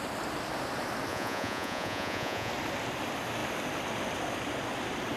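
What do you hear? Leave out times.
The Bhagirathi (Ganga), a fast, shallow mountain river, rushing over stones: a steady rush of water.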